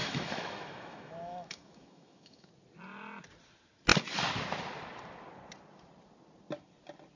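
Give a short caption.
Trap shooting with shotguns.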